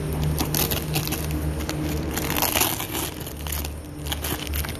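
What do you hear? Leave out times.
A taped cardboard box being handled and opened.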